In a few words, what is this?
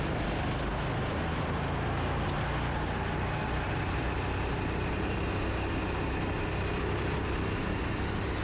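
go-kart engine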